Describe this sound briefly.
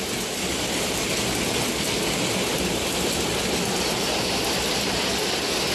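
Small hail and rain falling steadily onto a wooden deck, an even hiss of pattering that runs on without a break.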